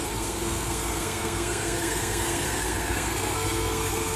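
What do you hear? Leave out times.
Claas Lexion 660 combine harvester running as it harvests: a steady engine drone under a loud hiss of the threshing machinery, gradually getting quieter. A tractor pulling a grain trailer runs alongside while the combine unloads on the move.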